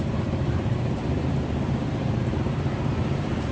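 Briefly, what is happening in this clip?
Steady low rumble and hiss of deep-frying: battered bananas bubbling in a large aluminium pot of hot oil over a gas burner. A few light clicks of metal tongs come against the pot.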